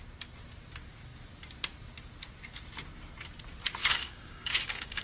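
Scattered small clicks and brief rustles of flat trailing cables being handled and pushed one at a time into their connectors on an HP Designjet 1050C plotter's carriage, with a louder rustle about three and a half seconds in.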